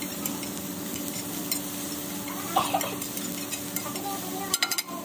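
Metal blade chopping and scraping vegetables on a hot iron tawa, the food sizzling steadily, with sharp clicks of metal on the griddle and a quick run of them near the end.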